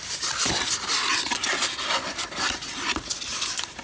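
Cardboard product box being opened by hand: flaps rustling and scattered light taps as a hand reaches in to pull out the packed speaker.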